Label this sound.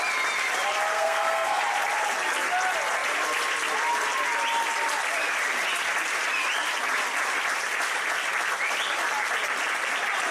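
audience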